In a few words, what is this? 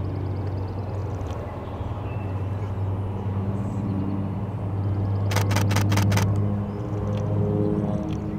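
camera shutter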